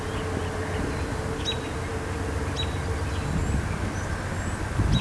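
Steady low rumble of a distant engine with a faint hum that fades after about three and a half seconds, and a few short, high bird chirps over it.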